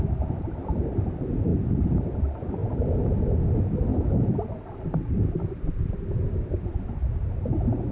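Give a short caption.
Water sloshing and splashing around a GoPro action camera, heard as a muffled, rising and falling rumble.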